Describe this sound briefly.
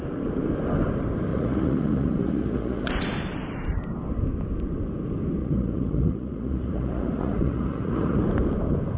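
Big, high-water whitewater rapids rushing and crashing loudly around a kayak, heard close up from the paddler's camera with water and buffeting hitting the microphone.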